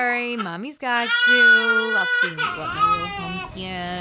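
Crying in a series of drawn-out, wavering wails, the longest beginning about a second in and lasting over a second.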